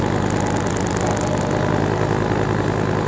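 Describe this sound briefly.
Top-loading washing machine spinning its tub fast on a spin cycle: a steady motor hum of several constant tones over a rumble.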